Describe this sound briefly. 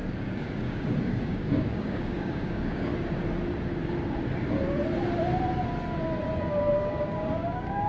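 Strong typhoon wind blowing in steady gusts, surging louder now and then.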